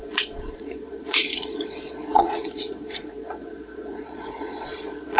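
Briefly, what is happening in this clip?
Kitchen tongs clicking and scraping against a skillet as fried bacon strips are lifted out: a handful of separate sharp clinks.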